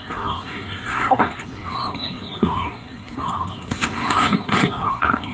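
A hen clucking over and over at a steady pace, with small birds chirping and a few sharp clicks.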